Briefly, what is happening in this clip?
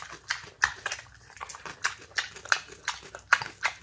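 A pet pig crunching and chewing a raw carrot, with quick, irregular crunches throughout.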